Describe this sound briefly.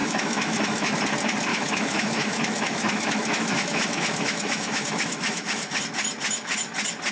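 A circa-1920 Fairbanks Morse 6 hp single-cylinder stationary engine running at a steady governed speed of about 375 to 400 RPM, an even rapid beat of firing strokes, not hit-and-miss.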